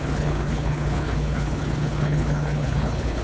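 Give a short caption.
Dexter commercial triple-load washer tumbling a load of laundry: a steady low motor hum and drum rumble.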